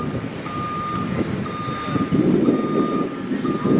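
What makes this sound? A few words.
reversing alarm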